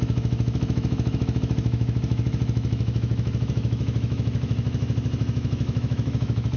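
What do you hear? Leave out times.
Yamaha R15's single-cylinder four-stroke engine idling steadily through an Akrapovic-branded aftermarket slip-on muffler, with an even, rapid exhaust pulse.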